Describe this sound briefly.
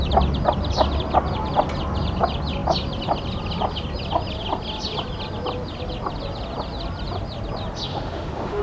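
A chicken clucking faintly, with runs of light taps as it pecks at its reflection on a parked car, over a rapid high chattering that comes and goes.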